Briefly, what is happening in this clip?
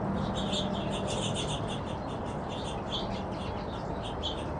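Small finches chirping at a seed feeder.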